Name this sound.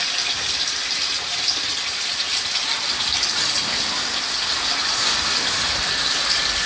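noise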